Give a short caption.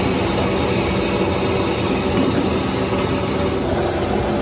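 PVC pipe extrusion machine running.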